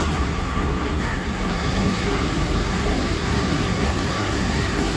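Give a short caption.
Scania K230UB bus under way, heard through an open floor hatch: its 9.3-litre Scania DC09 engine and ZF Ecomat IV 6HP504C automatic gearbox running steadily, with a faint whine that comes and goes a few times.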